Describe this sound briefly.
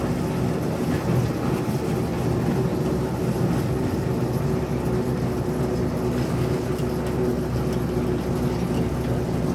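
Gemco locomotive's horn sounding one long blast.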